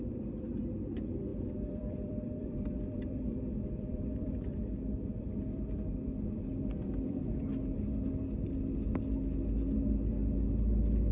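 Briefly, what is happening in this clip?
Jet engines of an Airbus A320-family airliner, heard from inside the cabin while taxiing onto the runway.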